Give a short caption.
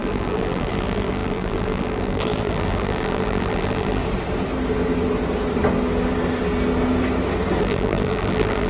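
Heavy diesel engines of excavators and dump trucks running steadily, with a droning hum that swells and fades and a few sharp knocks and clunks.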